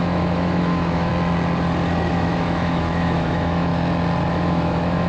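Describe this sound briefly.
ATV engine running as the quad is ridden along a trail at a steady pace. The engine note mostly holds level, with small dips and rises as the throttle is eased and opened again.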